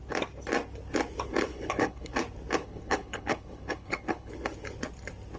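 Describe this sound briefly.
Dry Novy Oskol chalk being chewed.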